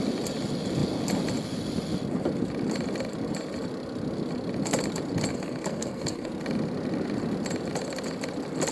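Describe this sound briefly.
City street traffic heard from a moving bicycle: a steady rush of cars.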